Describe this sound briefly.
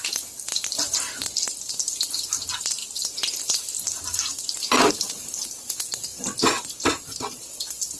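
Köfte meatballs sizzling on an electric contact grill's ribbed plate: a steady high hiss with scattered crackles and pops.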